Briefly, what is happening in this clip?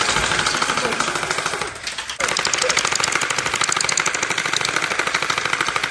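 Battery-powered gel ball blaster firing on full auto: a fast, even stream of shots over the buzz of its electric motor and gearbox.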